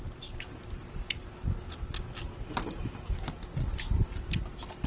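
Eating crabs by hand: shells cracking and being pulled apart, with mouth smacking and chewing. The crackles come as many small irregular clicks, mixed with a few dull thumps.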